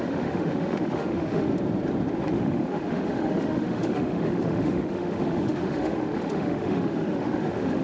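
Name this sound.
jet engine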